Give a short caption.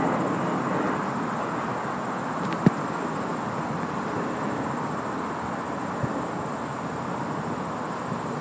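Outdoor background of a steady, high-pitched insect trill over a steady low hiss.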